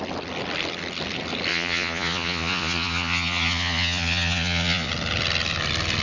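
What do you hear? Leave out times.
Stolp SA-900 V-Star biplane's piston engine and propeller running at takeoff power as it lifts off and climbs past.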